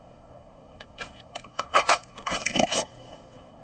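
Handheld plastic border punch snapping down through cardstock: two sharp clicks about two seconds in, the click that tells the punch has cut, followed by a brief rustle of the card.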